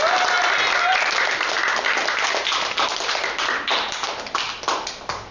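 Audience applauding: many hands clapping, loudest at first, then thinning out and fading toward the end.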